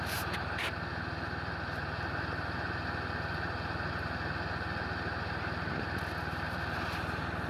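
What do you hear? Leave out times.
Diesel locomotive engine sound from the sound decoder of an HO-scale Athearn Genesis ES44AC model, running steadily through its small speaker.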